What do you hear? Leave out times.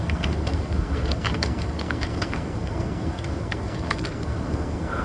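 Typing on a computer keyboard: irregular runs of key clicks with short pauses, over a steady low hum.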